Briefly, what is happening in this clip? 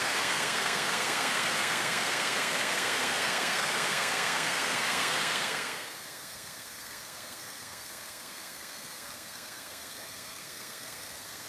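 Waterfalls: a steady rush of water over rock.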